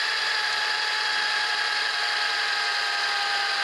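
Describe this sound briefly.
Handheld electric drill running continuously, its motor whine slowly drifting lower in pitch, as it spins a length of number 9 tie wire clamped in a vise at the far end to twist and straighten it.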